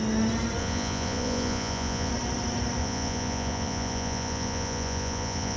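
Arleigh Burke-class destroyer's gas-turbine machinery running at the pier: a steady high whine over an even rush, with a few steady lower hum tones.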